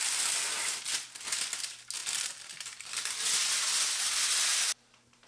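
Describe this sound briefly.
Parchment paper crinkling and rustling as it is peeled away from a baked loaf of bread and lifted off.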